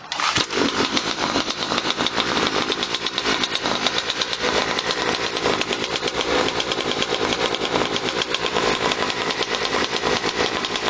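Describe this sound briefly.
Go-Ped's small two-stroke engine with a tuned expansion pipe, started cold: a few short sounds.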